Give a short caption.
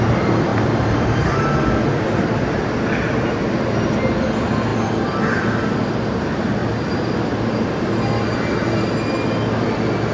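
Steady hum and rumble of a railway station platform, with electric commuter trains standing alongside.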